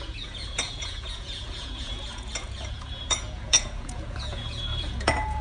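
A metal spoon stirring a thin buttermilk mixture in a metal pot, clinking sharply against the pot's side about five times, over a low steady rumble.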